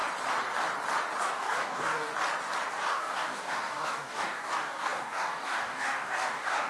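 Crowd applauding steadily, a dense patter of many hands clapping, with a few faint voices in it.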